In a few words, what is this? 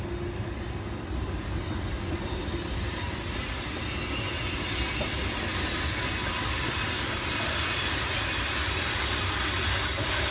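freight train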